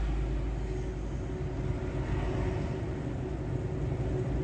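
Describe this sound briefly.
Heavily loaded tractor-trailer truck on the move, with a steady engine and road rumble.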